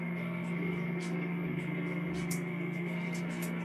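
Steady electrical hum with a fainter high tone over it, and a few faint, brief hisses.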